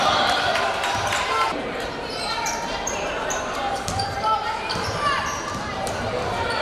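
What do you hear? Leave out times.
Live game sound in a gymnasium: a basketball bouncing on the hardwood court and short high sneaker squeaks, over indistinct crowd and player voices that echo in the hall.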